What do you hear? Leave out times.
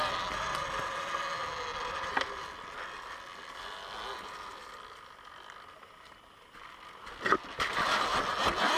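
Talaria xXx electric dirt bike being ridden hard: the electric motor and drive whine up and down in pitch in repeated surges as the throttle is opened and closed, over knobby tyres running on dirt and leaves.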